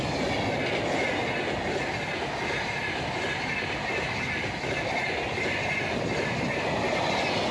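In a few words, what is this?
passenger train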